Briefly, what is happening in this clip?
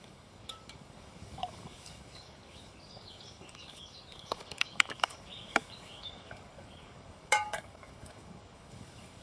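Songbirds chirping in the background while camp cooking gear is handled on a wooden table: scattered sharp clinks and knocks as a frying pan and food containers are picked up and set down.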